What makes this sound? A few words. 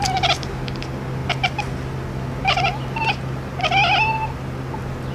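cat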